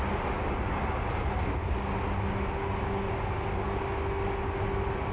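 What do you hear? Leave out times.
Onboard running noise of a Seibu 2000 series electric train, heard from inside its motor car: steady wheel-on-rail rumble with the hum and whine of the field-chopper-controlled traction motors and gears, holding an even pitch.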